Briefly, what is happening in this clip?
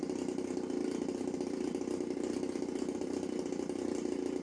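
RCGF Stinger 20cc twin-cylinder boxer two-stroke engine running on its first start, turning a propeller, with its carburettor needles not yet adjusted. It runs steadily.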